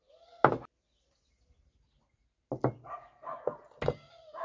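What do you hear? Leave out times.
A dog barking.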